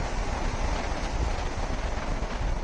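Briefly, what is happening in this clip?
Another passenger train passing close alongside at speed, heard from the open door of the moving Taj Express.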